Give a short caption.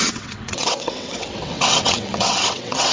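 The blade of a Cold Steel SR1 Lite folding knife cutting.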